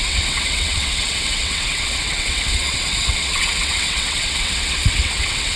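Shallow stream rushing over rock slabs and a small cascade, a steady watery hiss, with one dull thump about four and a half seconds in.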